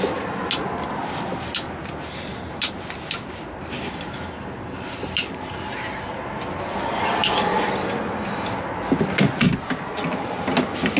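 Scattered light clicks and taps as a metal engine-oil dipstick is pulled, wiped with a rag and worked back into its tube. About nine seconds in comes a quick cluster of louder knocks as the metal engine-access hatch in the fire engine's cab floor is shut.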